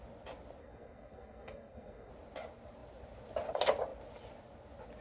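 Pages of a paper picture book being handled and turned: a few faint light clicks, then a brief louder rustle and flap of the page turning about three and a half seconds in.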